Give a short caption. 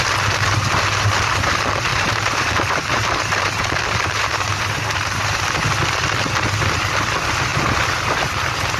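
Wind and road noise from a bus moving at speed, heard at a side window: a steady rushing with a low hum and constant fine crackling.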